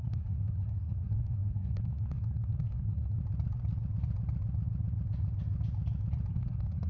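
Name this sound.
motorcycle engine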